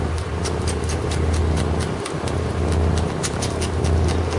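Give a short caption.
Kitten suckling on a shirt.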